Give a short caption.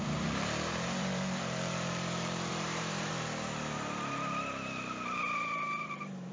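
The 5.3-litre LS V8 of a 1965 Chevrolet C10, running through chrome headers, revs up and down during a smoky burnout.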